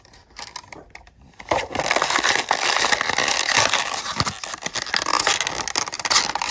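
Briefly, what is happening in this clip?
Clear plastic blister being pried and peeled off a cardboard toy-car backing card: plastic crinkling and card tearing.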